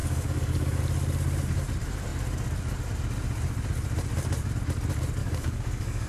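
Honda Rebel 1100's parallel-twin engine running with a steady low hum; the sound shifts and gets slightly quieter about one and a half seconds in.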